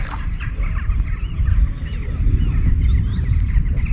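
Wind buffeting the microphone with a low rumble, while birds call in short, repeated chirps.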